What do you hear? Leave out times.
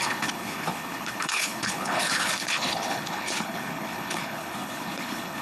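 Kick scooter clattering on concrete.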